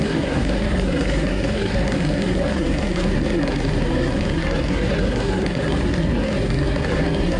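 Boat engine running steadily at idle, an even low hum that does not change.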